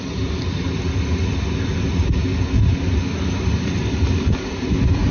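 Passenger train coach heard from inside as it pulls slowly out of a station: a low rumble with irregular heavy thumps and knocks from the running gear.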